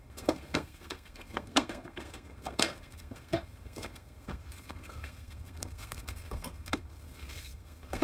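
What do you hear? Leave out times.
Metal parts and hand tools clicking, rattling and knocking as a Riga 12 moped is dismantled by hand.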